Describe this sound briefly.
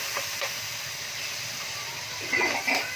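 Metal spoon stirring and knocking against a wok in irregular clicks and taps.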